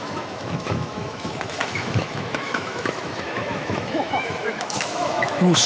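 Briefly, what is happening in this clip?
Badminton rally: rackets hitting the shuttlecock in sharp, quick strokes. A loud burst of crowd cheering follows the winning point and cuts off abruptly. Later a long swell of crowd cheering and shouting runs through the next rally.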